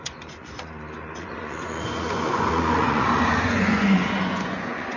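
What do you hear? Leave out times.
A few light clicks and taps of hands and tools against engine parts.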